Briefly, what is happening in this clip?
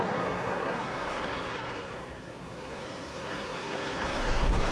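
Sea surf: waves breaking and washing in.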